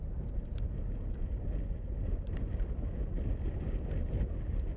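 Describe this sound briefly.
Steady low rumble of wind buffeting the microphone aboard a small boat at sea, with a few faint clicks.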